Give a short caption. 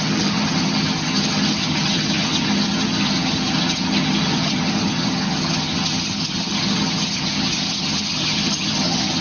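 Egg frying in hot oil in a pan over a gas burner, a steady sizzle, over a constant low machine hum.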